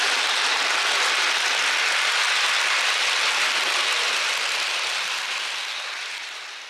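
OO gauge model train running past close by: a steady noise of its wheels on the track, fading away about five seconds in and cutting off just before the end.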